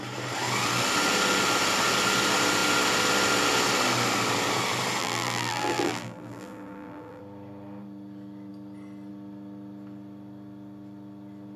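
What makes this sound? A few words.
sewing machine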